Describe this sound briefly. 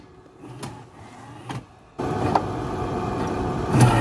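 Automatic coffee machine dispensing coffee into a mug.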